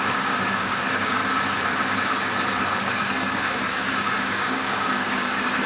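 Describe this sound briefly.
Commercial RO water plant's pump running with a steady hum, with a few faint clicks over it.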